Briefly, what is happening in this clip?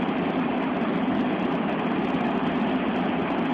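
Steady engine and airflow noise from a Boeing C-17 Globemaster III's four Pratt & Whitney F117 turbofans, heard inside the cargo hold.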